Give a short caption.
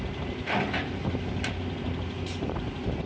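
Volvo EC210 BLC hydraulic excavator's engine running steadily under load as it digs and loads.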